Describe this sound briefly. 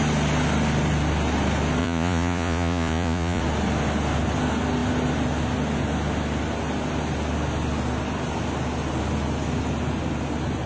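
Diesel-hauled passenger train pulling into the station.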